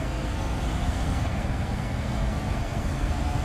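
Triumph Tiger 900 GT Pro's three-cylinder engine accelerating up through the gears. Its pitch rises, drops back at a quick upshift on the shift assist about one and a half seconds in, then rises again.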